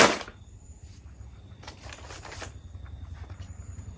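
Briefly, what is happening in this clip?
Plastic blister-packed toy sets on cardboard backing being handled and set down, giving about seven sharp plastic clacks and rustles spread irregularly.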